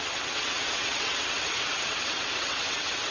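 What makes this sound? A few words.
grinder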